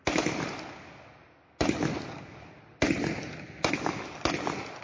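Police rifles fired skyward in a ceremonial volley salute: five sharp reports, some slightly ragged, each fading in a long echoing tail, the last three coming closer together.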